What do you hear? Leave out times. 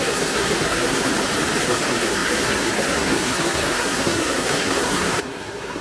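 Rushing mountain stream: a steady rush of water tumbling over rocks.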